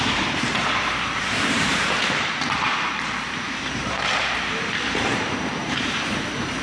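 Ice hockey play: skate blades scraping and carving across the ice, with a few sharp clacks of sticks and puck.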